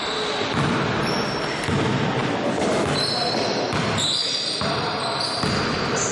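Basketball dribbled on a hard indoor court, bouncing roughly once a second, with short high sneaker squeaks between the bounces and the boomy echo of a sports hall.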